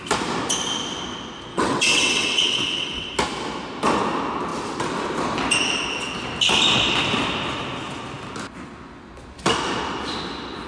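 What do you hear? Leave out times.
Tennis rally.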